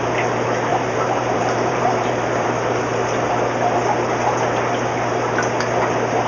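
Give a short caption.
Steady trickle of running water with a low hum beneath it and a few faint clicks.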